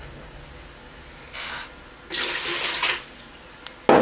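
Water sloshing in a ceramic mug as it is gripped and moved, heard as short hissy rushes of noise, followed by a sudden loud knock near the end.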